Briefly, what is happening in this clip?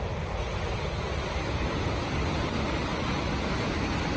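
Congo River rapids: a steady, loud rushing of fast brown whitewater breaking over rocks, a continuous noise with a strong low rumble.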